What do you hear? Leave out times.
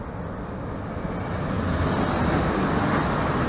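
EP09 electric locomotive hauling a train of passenger coaches into the platform.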